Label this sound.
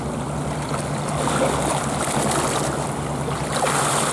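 waves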